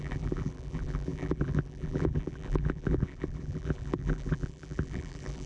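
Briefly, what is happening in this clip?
Wind buffeting a body-worn camera's microphone, a steady low rumble, with irregular footsteps crunching on gravel and dirt.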